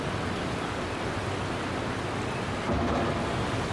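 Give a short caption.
Wind buffeting the microphone.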